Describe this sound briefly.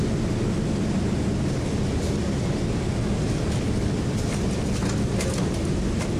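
Steady low drone of an idling boat engine.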